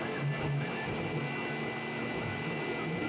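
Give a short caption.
3D printer running a print, a steady humming with a thin high whine from its stepper motors and short shifting low tones as the motors change moves.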